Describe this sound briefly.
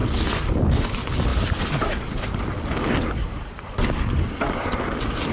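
Mountain bike ridden downhill on a wet dirt woodland trail: tyres rolling over soil and roots.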